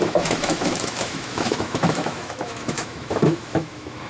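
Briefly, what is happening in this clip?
Empty plastic water bottles crinkling and clattering as a ferret pushes, bites and drags them across the floor: irregular runs of sharp crackles and clicks with short pauses between.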